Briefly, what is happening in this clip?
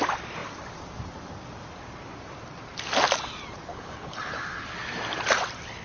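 Gulls calling, about ten short calls at irregular intervals.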